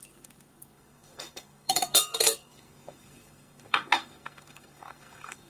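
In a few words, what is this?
glassware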